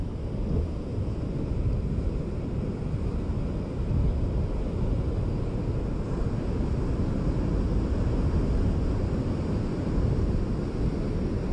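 Steady wind rumbling on the microphone over the wash of sea surf on the rocks, growing a little louder about one and a half seconds in.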